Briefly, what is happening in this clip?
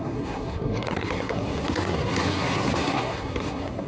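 Steady wind noise on the microphone.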